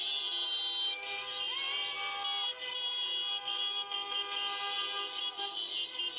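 Many car horns honking at once in a victory celebration, long held blasts of different pitches overlapping and starting and stopping.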